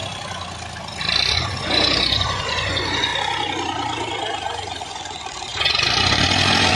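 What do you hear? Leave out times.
Diesel farm tractor engine working hard under load, its pitch rising and falling as it is revved while dragging a trolley-load of cotton sticks off onto the ground. The sound jumps abruptly at several edits.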